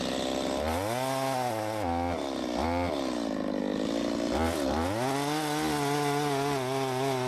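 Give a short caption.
Two-stroke chainsaw cutting into a hollow, rotten tree trunk, its engine held at high revs in the cut.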